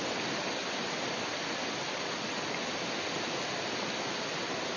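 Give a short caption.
Whitewater rapids pouring over boulders close by: a loud, steady rush of water that does not change.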